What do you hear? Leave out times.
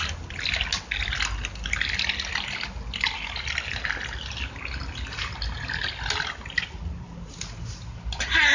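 Water splashing and trickling in a paddling pool, stirred by small toy boats moving on it, in irregular small splashes and drips.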